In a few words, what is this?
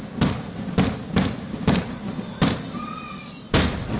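fireworks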